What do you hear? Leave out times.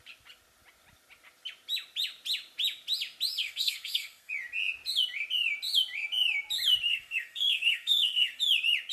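Chinese hwamei (wambi) singing loudly: fast runs of repeated whistled notes in three long phrases, with short pauses between them.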